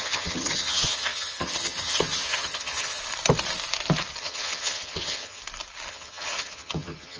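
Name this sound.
frying egg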